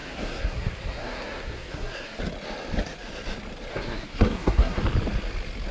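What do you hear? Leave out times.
Turbo Levo electric mountain bike riding a dirt trail.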